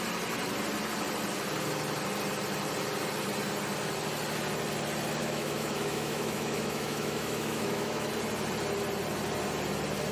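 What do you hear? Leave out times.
Ship's emergency generator six-cylinder diesel engine running steadily and loudly at speed on a test run, started by hand in local mode. The sound is one unchanging drone with no rise or fall in speed.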